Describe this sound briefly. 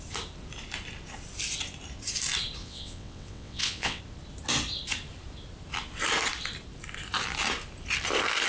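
Dried flower and grass stems rustling and crackling as they are handled and gathered into a bouquet, in irregular crinkles and snaps.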